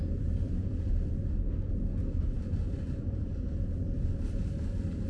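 Hakone Tozan Railway electric train running along the track, heard from inside the car: a steady low rumble with a faint steady hum, and a single knock near the end.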